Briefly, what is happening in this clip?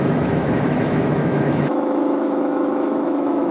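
Steady low engine drone from a ship in harbour, made of several level low tones over a rumble.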